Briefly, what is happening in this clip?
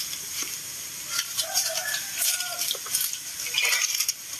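Minced pork and mushrooms sizzling in a wok.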